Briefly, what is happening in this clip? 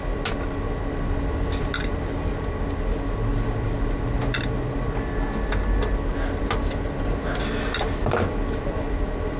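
Gloved hands handling and rubbing a monitor power-supply circuit board on a workbench: scraping and rubbing, with scattered light clicks and knocks.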